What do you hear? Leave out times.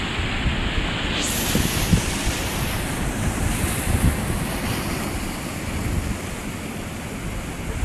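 Sea surf breaking and washing over boulders in a steady rush of water, with gusts of wind buffeting the microphone.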